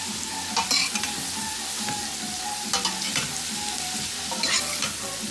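Shredded cabbage, celery and carrots sizzling as they sauté in butter in a stainless steel pot, stirred and tossed with a metal spoon. The spoon scrapes and knocks against the pot several times over a steady sizzle.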